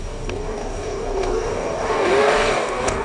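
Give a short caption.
Brushed electric motor and gearbox of an MN86K RC crawler whining as it drives through mud and water, the pitch wavering up and down with the throttle.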